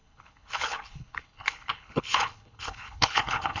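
Sheets of A5 paper rustling and swishing as they are pulled one by one off a held stack and laid onto piles on a table, a short burst about twice a second: uncollated photocopies being collated by hand.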